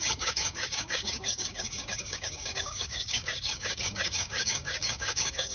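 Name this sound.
knife sharpening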